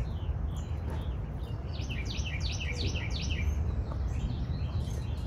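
A bird's quick run of about seven short falling chirps, a couple of seconds in, over a faint steady low rumble of outdoor background noise.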